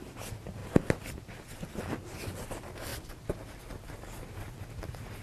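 Cotton fabric rustling and being handled as ribbons are drawn up and tied at a corner of a stuffed fabric dog bed, with a few light taps, the sharpest about half a second in.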